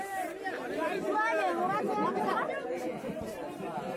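Several people talking at once close by: a babble of overlapping voices with no clear words.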